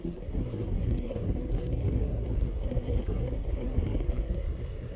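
Wind buffeting the microphone of a moving motor scooter: a steady low rumble of noise that builds about half a second in.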